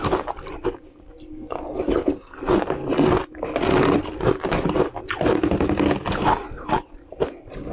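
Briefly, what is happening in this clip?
Close-up crunching and chewing of spoonfuls of frozen ice scraped from a block with a metal spoon, in dense runs of crisp crunches broken by short pauses.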